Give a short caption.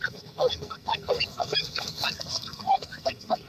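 Grey francolins giving soft, rapid clucking and chirping calls, many short notes close together.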